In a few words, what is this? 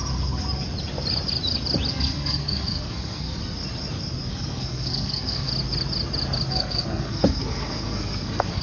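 insects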